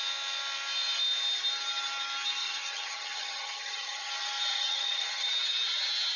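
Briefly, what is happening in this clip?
Plunge router cutting a curved groove in plywood.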